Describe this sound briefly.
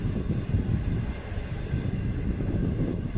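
A long train of green passenger coaches rolling past close by, with a steady noise of wheels on rail.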